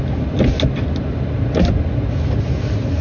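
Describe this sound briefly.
Steady low rumble of passing vehicles at a railway level crossing.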